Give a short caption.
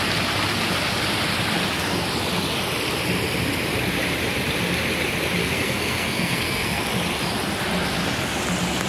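Water splashing steadily from small cascades and a spout into a garden pond, a constant, even rush of falling water.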